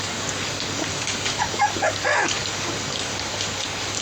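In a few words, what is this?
puppy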